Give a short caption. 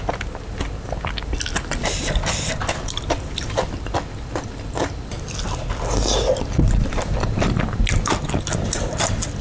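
Close-miked chewing and biting of sauce-coated fried chicken, rice and fresh tomato eaten by hand, with crunches and many small mouth clicks.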